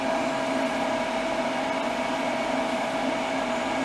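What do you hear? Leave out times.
Morton 830 PCB preheater running.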